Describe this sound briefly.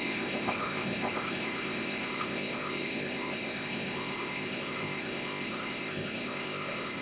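Polishing motor running steadily with a droning whine, spinning a red buffing wheel against a plastic headlight lens to polish it clear.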